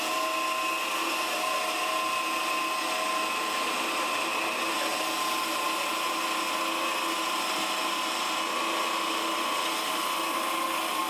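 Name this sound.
bandsaw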